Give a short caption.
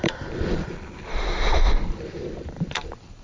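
A deer blowing at the angler.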